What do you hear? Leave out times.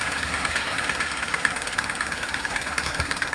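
Microcar M.go microcar's small diesel engine idling and pulling gently at low speed as the car is backed down trailer ramps, with a steady diesel clatter.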